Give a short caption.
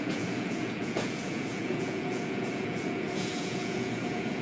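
Car wash machinery running steadily, a continuous rumble and hiss with a constant hum.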